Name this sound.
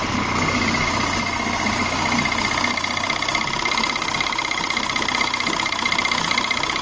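outboard motor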